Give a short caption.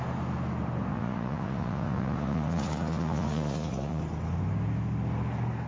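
EMD diesel locomotive engine running as a slow work train moves past, a deep steady hum with track and wheel noise.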